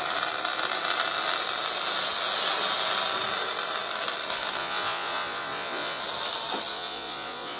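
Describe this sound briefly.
Simulated welding-arc hiss from a Lincoln Electric VRTEX virtual welding trainer as the gun is run along the practice coupon.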